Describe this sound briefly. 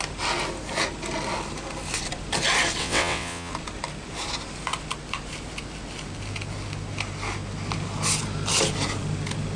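Small craft scissors snipping around a stamped flower cut from cardstock: quiet, irregular short snips, with a few louder clusters of cuts.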